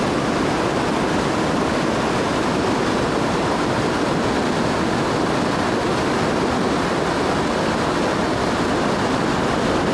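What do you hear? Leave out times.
River rapids running high: a steady, loud rush of white water over rocks.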